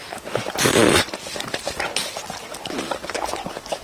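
An animal licking and sniffing close to the microphone: many small wet clicks, with one louder breathy burst about a second in.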